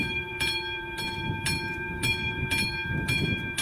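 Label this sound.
crossing bell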